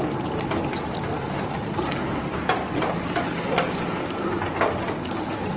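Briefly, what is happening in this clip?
Several cats eating wet food from plastic tubs: scattered clicks and smacks of chewing and of the tubs knocking on asphalt.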